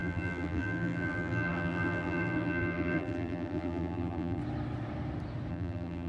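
Railroad grade-crossing bells ringing steadily, stopping about three seconds in, over the low, steady rumble of a train that fades toward the end.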